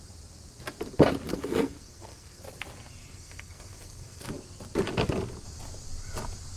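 Knocks and clatter as the fiberglass front body clip of a race car is worked loose and lifted off its tube chassis, followed by footsteps crunching on gravel that grow louder toward the end.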